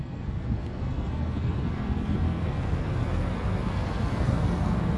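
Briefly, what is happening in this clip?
Road traffic on a wet street: cars and motorbikes running and passing, a steady mix of engine noise and tyre sound.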